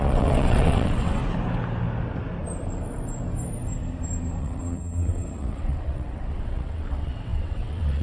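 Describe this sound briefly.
Street traffic on wet roads: a steady low rumble of engines.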